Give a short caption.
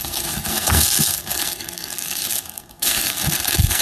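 Tissue paper rustling and crinkling as it is handled inside a cardboard box.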